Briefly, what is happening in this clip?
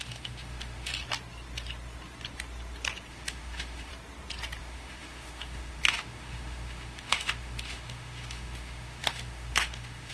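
2x2 Rubik's cube being turned by hand.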